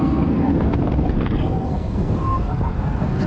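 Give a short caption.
Steady wind rush and rumble of a B&M steel hyper coaster train running at speed, with wind hitting the front-row microphone.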